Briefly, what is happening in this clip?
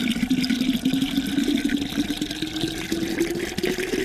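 A stream of water from a garden hose pouring into a large terracotta olla buried in the soil, splashing steadily. A tone in the splash climbs smoothly in pitch as the pot fills up.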